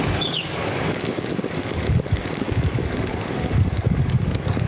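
Steady sizzling from a pot of coconut-and-cumin tempering frying over a low flame, with a low rumble underneath.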